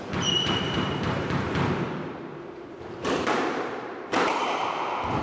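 A squash rally: the ball is struck by rackets and smacks off the court walls in a series of sharp hits, a second or more apart. Between the hits, court shoes squeak briefly on the wooden floor.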